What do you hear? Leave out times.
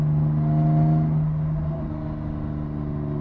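BMW E36 323i's 2.5-litre inline-six on its stock exhaust, heard from inside the cabin, pulling at about 2,500 to 3,000 rpm.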